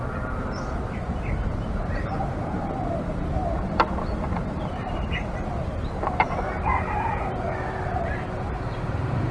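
Spotted dove cooing in repeated low, rounded phrases, with two sharp clicks about three and a half and six and a half seconds in.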